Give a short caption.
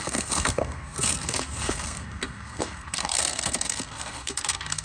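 Plastic wrapping being torn and crinkled off a new plastic project box.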